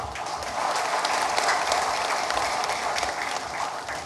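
Audience applauding, swelling over the first second and fading near the end.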